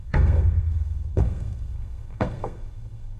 120807 Footsteps up stone stairs, slow, boots, echo, Aarhus
Slow, echoey footsteps on stone steps. Sony M10. 2012.
boots, footsteps, stairs, walking